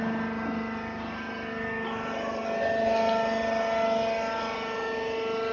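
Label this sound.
baler motor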